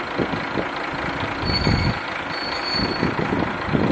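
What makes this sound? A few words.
diesel railcar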